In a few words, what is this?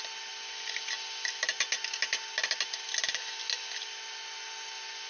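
hammer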